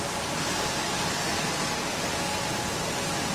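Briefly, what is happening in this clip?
Cabin noise of an Orion V transit bus at highway speed on wet pavement: a steady rush of tyre spray and road noise over the engine, with a faint steady whine.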